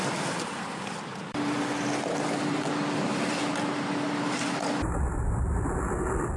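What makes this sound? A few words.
skateboard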